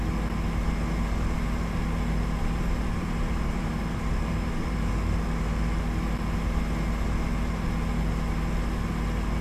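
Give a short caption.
A steady low droning rumble with several constant humming tones over an even hiss, flickering rapidly in loudness but never changing in character.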